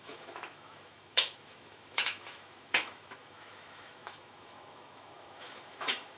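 Wire strippers snapping through wire insulation: a handful of sharp, separate clicks about a second apart.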